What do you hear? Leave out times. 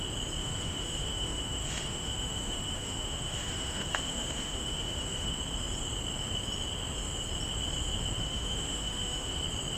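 Night-time forest insect chorus.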